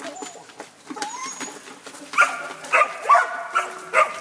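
Dogs playing: a short whining cry about a second in, then a quick run of four sharp barks in the second half.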